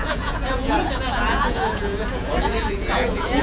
inside a caged bus that is packed with international visitors that drives thru an ape territory.
international sound scapes - social ambiences and topographic field recordings